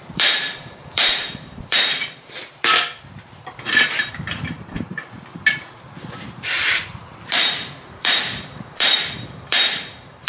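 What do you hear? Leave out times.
Hand hammer striking the top of a guillotine tool to forge a red-hot bar of Atlantic 33 steel held in tongs.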